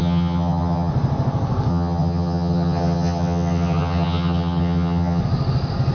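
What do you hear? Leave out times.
Traffic at a busy city intersection: a steady low rumble of engines running and passing.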